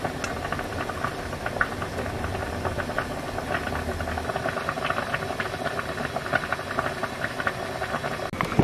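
Pan of rhubarb and water boiling on a camping stove: a steady hiss with constant small bubbling pops and crackles. A few louder knocks come near the end.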